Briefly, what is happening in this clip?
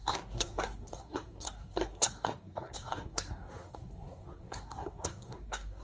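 Close-up eating of an ayam penyet meal with raw vegetables: irregular crunching and chewing, full of sharp crisp clicks, going on throughout.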